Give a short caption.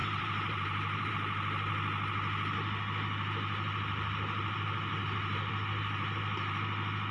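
A JLG boom lift's engine running steadily.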